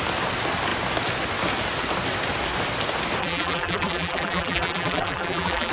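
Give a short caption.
Steady rain falling on broad banana and palm leaves, a constant hiss dotted with many separate drop hits.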